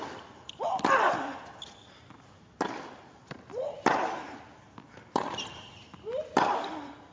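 Tennis ball struck back and forth with rackets in a baseline rally, a hit about every second and a half, with a player's short grunt on several of the shots.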